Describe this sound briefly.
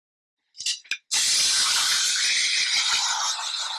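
Aerosol hairspray can spraying onto hair: a couple of brief spurts.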